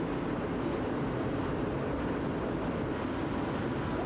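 Loud, steady noise, deep and even, with no distinct beat or tone in it.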